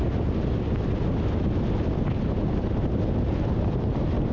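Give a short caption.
A car driving on a wet road in the rain: a steady low rumble with the hiss of tyres on wet tarmac and wind, unchanging throughout.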